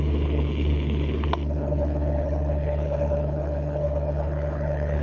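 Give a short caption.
Cessna 172 single-engine propeller plane on a touch-and-go takeoff.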